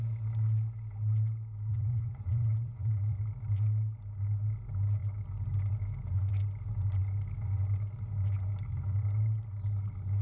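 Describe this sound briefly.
Wind buffeting and road rumble picked up by a GoPro action camera riding on a bicycle. It is a loud, steady low rumble that pulses unevenly, with scattered light ticks.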